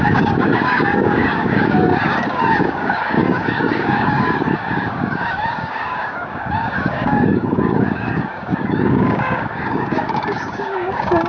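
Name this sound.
snow goose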